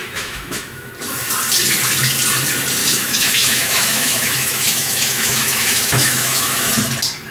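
Kitchen tap running into the sink while a spoon is rinsed under it: a steady rush of water that starts about half a second in and is shut off suddenly near the end.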